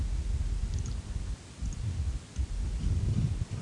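Low, steady room rumble with a few faint clicks about a second in.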